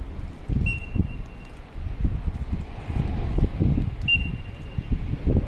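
Wind buffeting the microphone in uneven low gusts, with two short, steady whistle blasts about three seconds apart, typical of a coach's whistle signalling a training drill.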